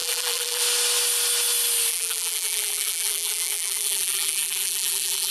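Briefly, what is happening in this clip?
Angle grinder with a cut-off disc cutting through a threaded steel bolt to shorten it: a steady motor whine with a hiss of grinding.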